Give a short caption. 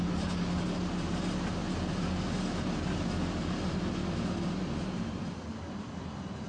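Cabin noise of a PAZ 4234-04 bus under way.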